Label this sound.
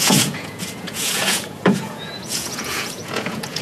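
knock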